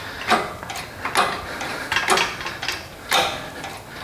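Hydraulic engine hoist (cherry picker) being pumped a couple of strokes to raise the engine: a series of sharp metal clicks and knocks, about one a second.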